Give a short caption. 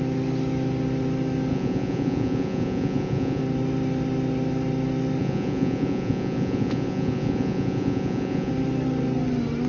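Bus engine idling steadily, heard from inside the bus while it waits in traffic.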